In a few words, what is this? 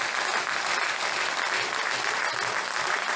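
crowd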